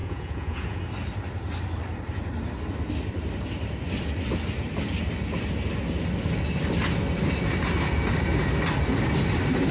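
ALCO WDG-3A diesel locomotive's 16-cylinder engine running under power as it pulls a departing passenger train past, its low drone growing steadily louder as it nears. Wheels click over rail joints in the second half.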